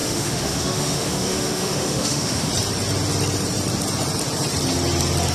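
Rice paper grilling on a wire rack over charcoal, giving a faint steady crackle and hiss. Under it runs a low rumble like passing traffic, which grows louder near the end.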